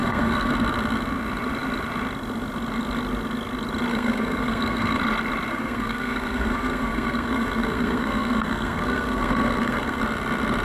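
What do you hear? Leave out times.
Yamaha Ténéré motorcycle engine running steadily on a dirt track, swelling and easing off a few times as the throttle changes. A few sharp knocks cut through it.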